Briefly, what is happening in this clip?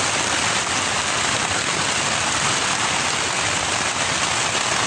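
Heavy wind-driven rain falling steadily on a tent's rain fly, heard from inside the tent as a dense, even hiss.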